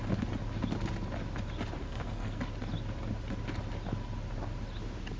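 Sheep hooves, a ewe and her lamb, stepping on hard, dry dirt: a run of small irregular clicks and scuffs over a steady low background hum.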